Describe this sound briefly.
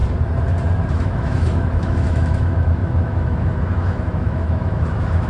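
Stagecoach bus heard from inside the passenger saloon while under way: a steady engine drone and road noise, with a faint steady whine above it.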